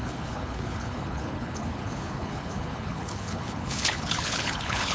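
Splashing in shallow, muddy ditch water, starting about three seconds in and running in a quick series of splashes, over a steady low rumble.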